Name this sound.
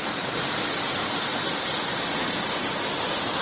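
river rapids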